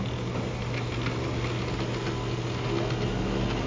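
N-scale model diesel locomotive running slowly through turnouts: a faint motor hum with light, irregular ticking of the small wheels over the rails.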